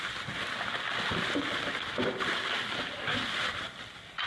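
Plastic bubble wrap rustling and crinkling as it is unwrapped from a boxed item, with a sharp click near the end.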